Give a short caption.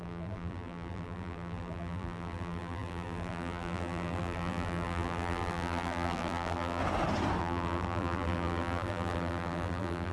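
A motor vehicle drives past on the street.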